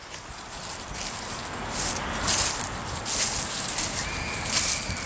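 Wind buffeting the microphone outdoors, with several short rustling bursts and a faint steady tone lasting about a second near the end.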